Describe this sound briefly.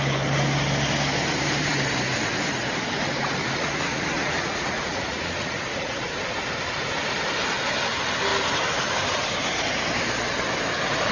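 Cars driving slowly through deep floodwater on a road, tyres pushing and splashing through the water with a steady rushing sound and engines running.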